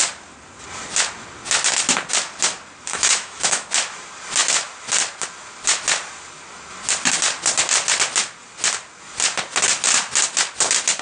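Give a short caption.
Garden firework fountain spraying sparks with a dense, irregular crackle of sharp pops that come in clusters with short lulls between.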